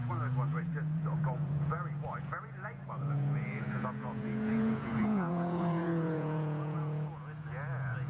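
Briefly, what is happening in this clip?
Several racing cars' engines running hard as the cars pass through a corner, the engine notes rising and falling with throttle and gear changes, with several cars overlapping.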